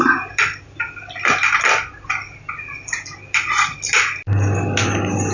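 A steel ladle tapping and scraping against an aluminium pot and a ceramic bowl, a few faint scattered clicks. Just before the end it gives way to a steady faint hum.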